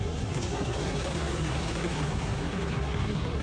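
A vehicle engine running steadily, a low rumble with no change in pitch.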